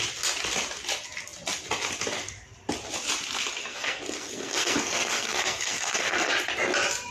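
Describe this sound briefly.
Clear plastic wrapping around a parcel crinkling and crackling as it is handled and cut open with scissors.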